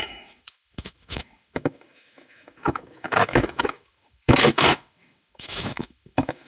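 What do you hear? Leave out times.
Hands working the wire body clips out of the RC car's hood posts and handling the plastic body shell: irregular clicks, taps and short rustles.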